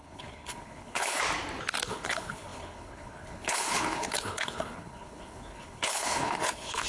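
Diana Stormrider .177 PCP air rifle fired three times, about two and a half seconds apart, each sharp crack followed by a couple of quieter sharp clicks.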